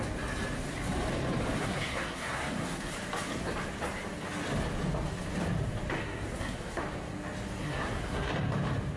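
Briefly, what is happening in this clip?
Excavator-mounted hydraulic concrete crusher jaws chewing through a reinforced concrete slab, with a steady run of cracking and crunching over the excavator's running engine.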